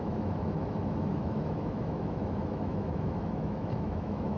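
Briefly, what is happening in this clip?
A car driving at steady speed, heard from inside the cabin: a continuous road-noise rumble with a low engine hum underneath.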